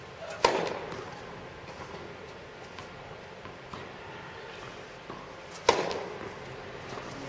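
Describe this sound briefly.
Tennis balls struck by rackets and bouncing on an indoor hard court.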